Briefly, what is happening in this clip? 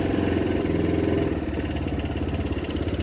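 Royal Alloy TG300S scooter's single-cylinder four-stroke engine idling steadily.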